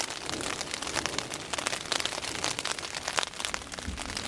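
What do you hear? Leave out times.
Heavy rain pattering densely at night, many separate drops striking close to the microphone over a steady hiss.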